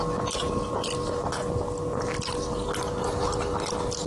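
A man chewing a mouthful of yellow rice with fried side dishes: scattered faint wet mouth clicks and smacks at irregular intervals, over a faint steady hum.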